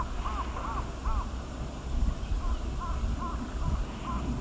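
A bird calling a quick run of short, clear, arched notes, about two or three a second, loud for the first second or so, then fainter and more scattered. A steady low rumble runs underneath.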